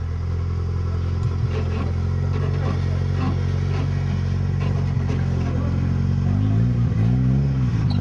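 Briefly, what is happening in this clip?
Off-road trial buggy's engine running at low revs.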